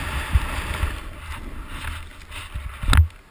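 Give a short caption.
Snowboard sliding over packed snow.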